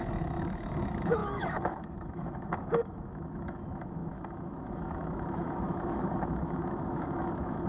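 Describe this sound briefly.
Street traffic and road noise picked up by a bicycle-mounted camera while riding.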